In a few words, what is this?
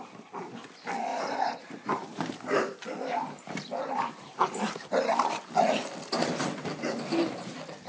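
dog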